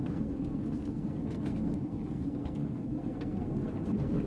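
Car driving on a gravel road, heard from inside the cabin: a steady low rumble of engine and tyres on gravel, with scattered light ticks and a short bump about four seconds in.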